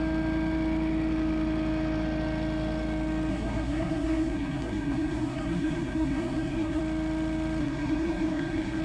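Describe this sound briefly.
Windstorm stand-on leaf blower running steadily as it is driven over the lawn, blowing grass clippings: a loud, unbroken engine drone with a constant whine from the fan.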